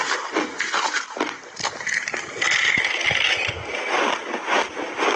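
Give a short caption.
Close-miked crunching of crushed, refrozen mixed-berry ice being chewed.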